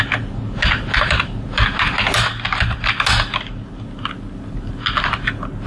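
Typing on a computer keyboard: quick runs of keystroke clicks, with a pause of about a second a little past halfway.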